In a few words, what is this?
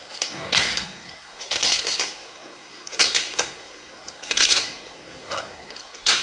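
artichoke leaves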